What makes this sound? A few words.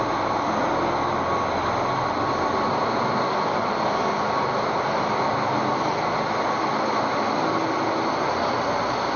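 diesel train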